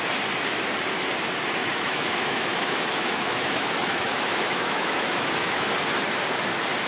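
Heavy tropical downpour: a steady, even hiss of rain falling on puddled ground and rooftops, with water running off the roof eaves.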